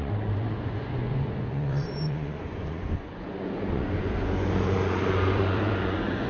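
A car's engine and tyres coming up from behind and passing close alongside a moving bicycle, growing louder over the last few seconds, over a steady rush of riding wind and road noise.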